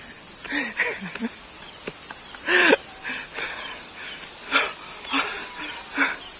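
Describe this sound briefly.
A few short, scattered voice sounds: brief calls and utterances.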